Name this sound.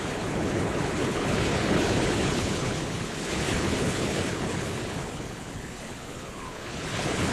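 ocean waves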